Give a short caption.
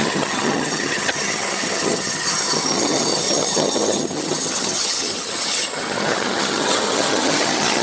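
Freight train cars rolling past on steel rails, with a steady rumble and clatter and high-pitched squealing from the wheels.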